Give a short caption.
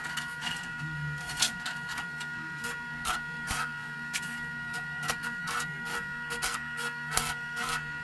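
Stick (arc) welding on thin sheet steel: the electrode arc crackling and popping irregularly, over a steady high electrical whine and a low hum.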